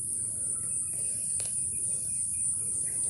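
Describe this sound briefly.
A steady high-pitched insect drone, over low rustling with a few light snaps in dry leaf litter and rotten wood.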